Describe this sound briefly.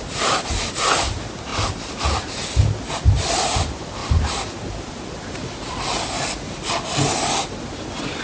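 Pencil scratching on watercolour paper in short, irregular strokes as an outline is drawn.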